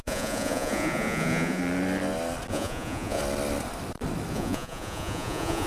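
Enduro dirt bike engines running under way, one rising in pitch about a second in as it accelerates, then settling and changing pitch again. The sound drops out for an instant just after the start.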